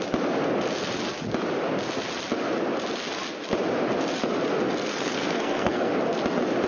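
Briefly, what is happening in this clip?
Aerial fireworks bursting overhead in quick succession: a dense, continuous crackling with sharper bangs here and there.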